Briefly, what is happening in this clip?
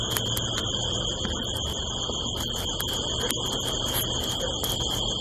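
Steady night chorus of crickets, a continuous high trill without pauses.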